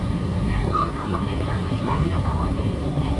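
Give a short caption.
A local train's cabin as it pulls away from a station and gathers speed.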